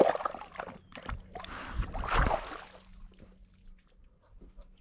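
A dog splashing and scuffing, picked up close by a camera strapped to its back: a run of loud, irregular splashy noises for about three and a half seconds, then only a few faint knocks.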